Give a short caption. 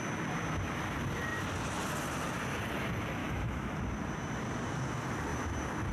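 Siemens Combino low-floor tram running on its rails, heard from inside the car: a steady rumble of wheels and running gear, with a faint high steady whine on and off.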